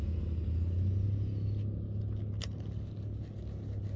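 Low, steady rumble of wind buffeting the microphone, swelling in the first second or two, with one sharp click about two and a half seconds in.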